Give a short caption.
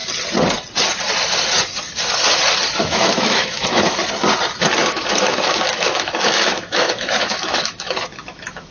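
Small plastic camera-mount parts and plastic packaging being handled and fitted together: irregular rustling, clicks and rattles.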